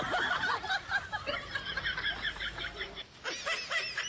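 A chorus of many overlapping short, high chirping animal calls, followed near the end by a quicker run of repeated calls, about four or five a second.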